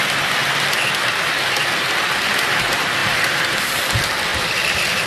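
HO-scale model freight train of hopper wagons rolling past on the track: a steady rattle of metal wheels on the rails, with a single knock about three and a half seconds in.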